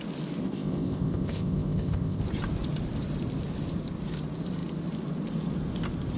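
Ham, bacon and eggs sizzling in a skillet on a small propane burner, crackling steadily throughout.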